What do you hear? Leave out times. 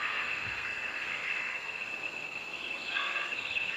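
Tropical rainforest ambience.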